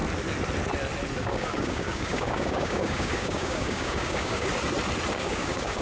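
Wind buffeting the microphone in a steady low rumble, with waves washing in over shoreline rocks.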